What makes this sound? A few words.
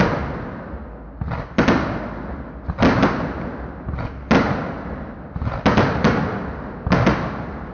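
fireworks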